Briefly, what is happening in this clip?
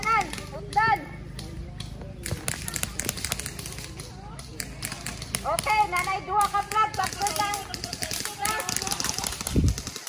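Airsoft guns firing in rapid strings of sharp clicks, with players' voices calling out over them.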